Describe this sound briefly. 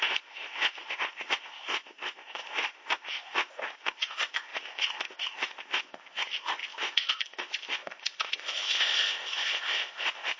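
Frozen layered ice cake being bitten and chewed: a rapid, continuous run of sharp crackles and cracks.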